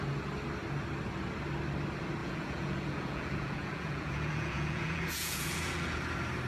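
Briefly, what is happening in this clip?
A large vehicle's engine idling with a steady low hum.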